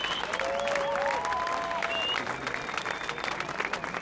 applause cheer medium crowd ext close outdoor festival performance
applause, cheer, close, crowd, ext, festival, medium, outdoor